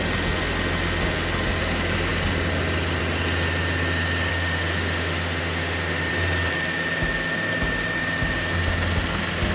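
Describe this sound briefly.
Bandit SG-75 stump grinder running with its cutter wheel spinning.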